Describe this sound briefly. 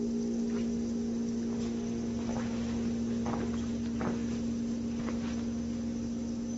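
Steady electrical hum with a few sharp clicks.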